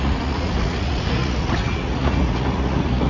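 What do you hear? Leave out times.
Talyllyn Railway steam locomotive No. 7 Tom Rolt approaching with its narrow-gauge train.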